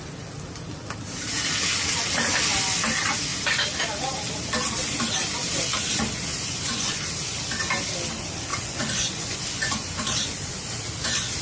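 Squid sizzling as it goes into a hot metal wok of frying aromatics and chili, the sizzle swelling about a second in. A metal spatula stirs it, clicking and scraping against the wok again and again.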